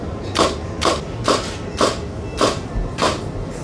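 Nikon DSLR shutter firing in a run of six sharp clicks, about two a second, as a photo session goes on.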